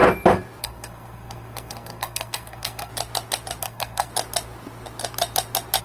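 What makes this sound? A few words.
grinder cup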